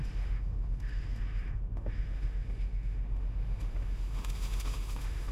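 Steady low rumble of wind buffeting the microphone on a boat at sea, with a few faint ticks near the end.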